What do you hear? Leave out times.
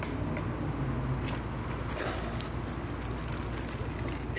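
Steady outdoor background noise with two short, sharp sounds.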